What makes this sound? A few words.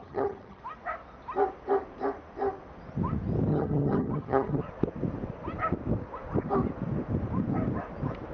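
dog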